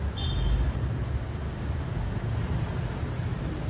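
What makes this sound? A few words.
traffic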